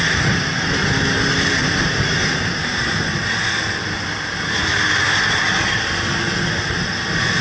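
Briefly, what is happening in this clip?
Sport motorcycle engine revving in short blips while filtering through slow traffic.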